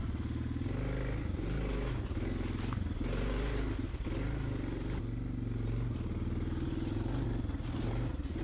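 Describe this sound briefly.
Suzuki DR650's single-cylinder engine running under load as the bike is ridden over a muddy, rutted trail. Frequent knocks and clatter come from the bike jolting over the rough ground.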